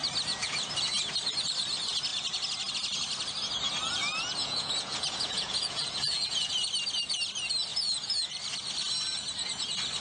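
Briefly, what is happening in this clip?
A large flock of great-tailed grackles calling all at once: a continuous, dense chorus of overlapping high-pitched whistles and squeaks.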